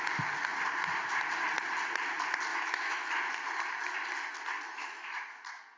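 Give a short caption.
Audience applauding: a dense spread of many hands clapping.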